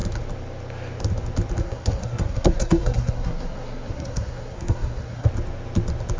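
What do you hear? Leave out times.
Typing on a computer keyboard.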